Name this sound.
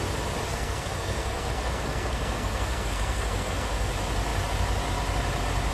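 truck engine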